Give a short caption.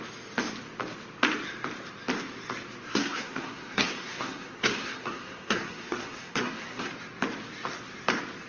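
Jumping jacks.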